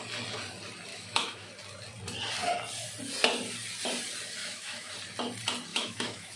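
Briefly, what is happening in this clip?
Metal spatula scraping and knocking against a wok as fried rice is stir-fried, in irregular strokes throughout, over a steady low hum.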